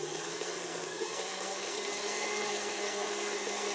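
Electric mixer running steadily, whisking eggs for brioche dough; its motor hum steps up slightly in pitch about a second in.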